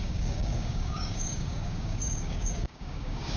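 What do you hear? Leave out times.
Heavy trucks and other traffic moving through a highway toll plaza: a loud, steady rumble of diesel engines and road noise, with voices in the background.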